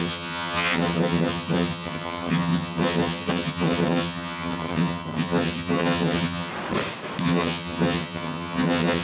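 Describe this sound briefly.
Professional fireworks display.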